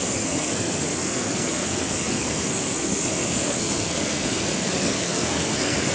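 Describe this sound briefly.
Small waterfall pouring over a rock ledge into a foaming plunge pool: a loud, steady rush of falling water.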